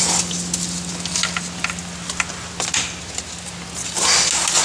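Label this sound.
electrical connector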